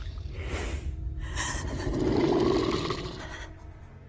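Horror film soundtrack: a steady low rumbling drone, with a louder rough rushing sound swelling up in the middle and fading near the end.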